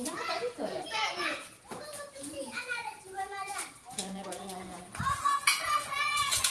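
Children's and women's voices chattering and calling over one another, with children playing close by. A few sharp clicks or knocks come near the end.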